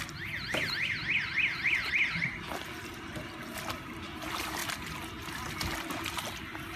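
Hands squelching and splashing in shallow muddy water among grass, with small wet clicks and drips throughout. For about two seconds near the start, a high warbling tone rises and falls about four times a second over it.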